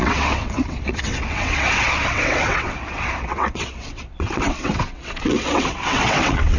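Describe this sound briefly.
A cardboard box and a helmet's packaging being handled.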